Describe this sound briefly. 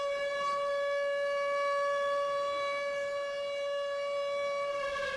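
Air-raid siren wailing.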